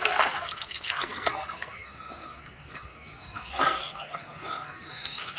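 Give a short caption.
Water splashing and sloshing around people swimming and wading in a shallow river. There are a few separate splashes.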